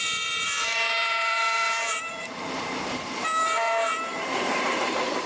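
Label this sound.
train horn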